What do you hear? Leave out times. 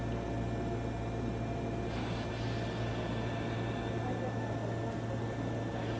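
Hankyu 9300 series electric train standing at a platform with its onboard equipment running.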